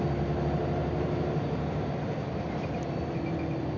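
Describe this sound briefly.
Scania L94UB single-deck bus heard from inside the saloon while on the move.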